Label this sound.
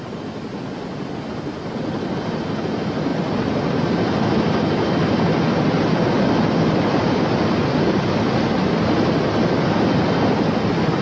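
sea and wind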